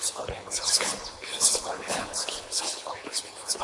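A person whispering breathily, with sharp hissing sounds several times a second.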